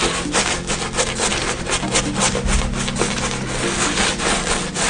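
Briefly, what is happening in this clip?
Shaving brush rubbing lather over the face in a rapid, steady run of back-and-forth strokes.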